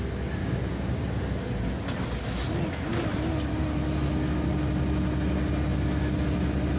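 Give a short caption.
Steady engine and road noise of a vehicle being driven.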